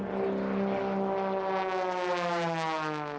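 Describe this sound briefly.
Edge 540 aerobatic plane's six-cylinder Lycoming piston engine and propeller running in flight.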